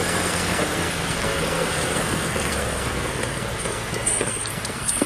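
Motor vehicle engines and road noise in slow-moving city traffic: a steady low engine drone over a constant rush, easing off over the last couple of seconds, with one short knock near the end.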